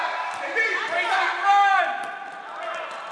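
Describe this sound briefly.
Basketball game in a gym: voices of players and spectators calling out, with a ball bouncing on the court floor.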